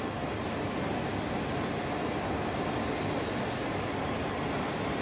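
TOS Hulín SKJ20A vertical turning lathe running, a steady mechanical rumble and hum from its drives as one axis feeds.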